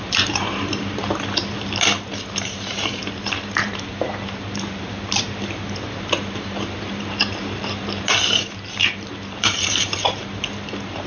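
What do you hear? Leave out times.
Close-miked chewing of soft, saucy tapioca snacks, with a metal spoon now and then clinking and scraping against the serving dish in sharp clicks. A steady low hum runs underneath.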